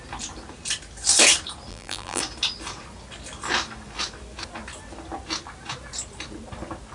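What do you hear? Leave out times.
Close-up eating sounds of panta bhat (soaked rice) eaten by hand: soft wet chewing and mouth clicks in an irregular string.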